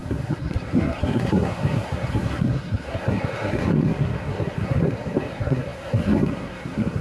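Wind buffeting the microphone, with a steady whine from the Versalift boom's hydraulics as the boom is worked. The whine starts about a second in, breaks off briefly, resumes a little lower and stops near the end.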